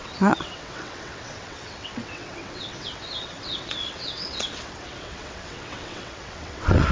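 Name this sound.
bird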